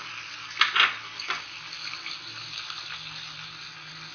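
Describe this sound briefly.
Sliced onions, tomatoes and chopped green chillies frying in oil in a metal pot.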